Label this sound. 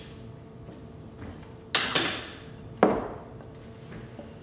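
saucepan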